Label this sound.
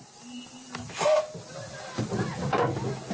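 steam whistle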